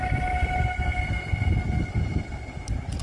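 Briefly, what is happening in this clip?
Railway vehicle E4MSUa-009 running light, giving a steady high tone with overtones over an uneven low rumble.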